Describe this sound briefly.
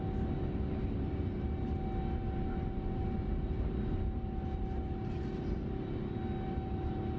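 Airbus A350-900 cabin noise while climbing after takeoff.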